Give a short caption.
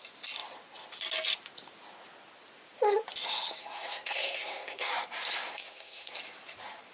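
Small scissors snipping thin printed paper, quiet and intermittent.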